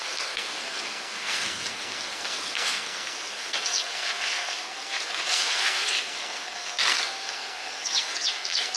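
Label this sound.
bird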